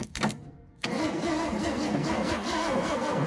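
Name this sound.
truck engine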